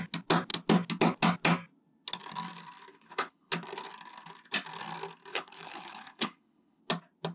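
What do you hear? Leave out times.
Small neodymium magnet balls clicking together as strands and rows of them are pressed onto a block of balls: quick flurries of sharp clicks, broken by short pauses and stretches of rattling as the balls settle.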